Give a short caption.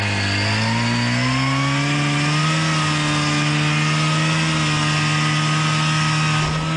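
Buran snowmobile engine pulling through deep snow.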